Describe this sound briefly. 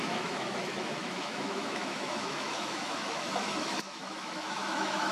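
Road traffic on wet asphalt: truck and car engines running as they approach, with tyre noise from the wet surface. The sound changes abruptly a few times.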